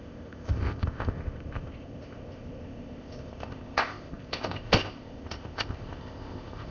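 Storm wind and rain against a high-rise window: a steady low rumble that swells about half a second in, with a scattering of sharp clicks and knocks.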